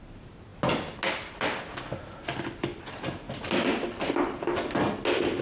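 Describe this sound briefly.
A lidded plastic tub of dry powder being shaken to mix it.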